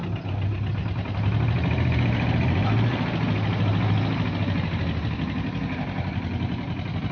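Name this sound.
tractor engine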